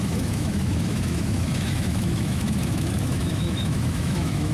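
A large pack of motorcycles idling together, a loud, steady, dense low engine rumble with no single bike standing out.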